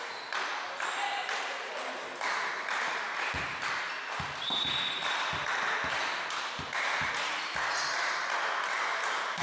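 Indoor volleyball play in an echoing sports hall: a steady beat of sharp, echoing knocks or claps, about two or three a second, with a few dull thuds from the ball and feet on the wooden floor. Near the end, loud voices shout as the play builds.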